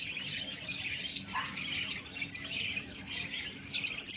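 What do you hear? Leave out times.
A crowd of caged budgerigars and lovebirds chirping together in a dense, continuous chatter, with a steady low hum underneath.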